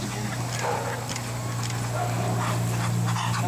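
Rottweiler panting as it is gaited on lead, over a steady low hum.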